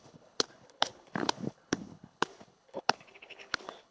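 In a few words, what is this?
mallet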